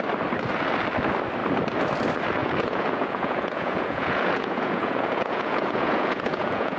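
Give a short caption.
Many fireworks and firecrackers going off at once, a dense crackle of overlapping bangs with no pause.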